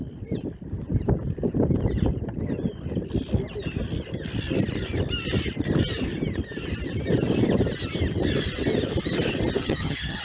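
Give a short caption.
A breeding colony of mostly common terns.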